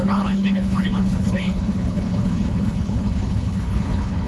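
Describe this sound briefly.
Twin-turbo destroked 6-litre V8 of a 1957 Chevy pickup running under way, heard from inside the cab as a steady low drone mixed with road noise.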